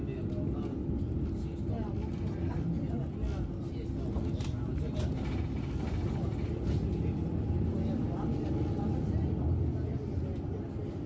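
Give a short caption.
A city bus in motion, heard from inside the passenger cabin: steady engine and road noise with a constant hum.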